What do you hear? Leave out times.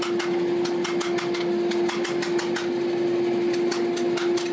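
Hot steel billet being forged: many quick, irregular hammer blows on steel over a steady machine hum.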